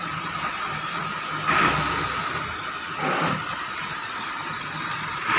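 Wheat thresher running, a steady mechanical hum with a thin high whine over it. A louder whoosh comes about one and a half seconds in, a fainter one a second and a half later, and another near the end.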